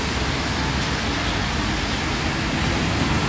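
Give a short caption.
Steady hiss of rain with city traffic underneath, the low hum of passing vehicles swelling and fading several times.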